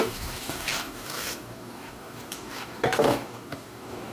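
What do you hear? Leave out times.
Cotton-gloved hands handling a Rolex watch box and its cardboard packaging: scrapes, rubbing and many light taps and clicks as the outer box, card insert and green presentation box are handled and opened.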